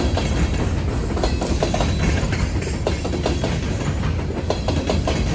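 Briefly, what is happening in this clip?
Freight train's hopper cars rolling past: a steady low rumble of wheels on rail with irregular clicks and clanks over the rail joints.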